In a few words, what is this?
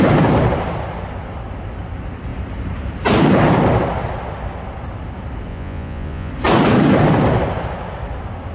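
rifle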